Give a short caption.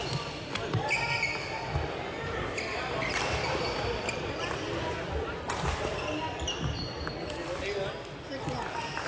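Badminton rally in a large, echoing sports hall: sharp racket hits on the shuttlecock and short squeaks of court shoes on the floor, with voices.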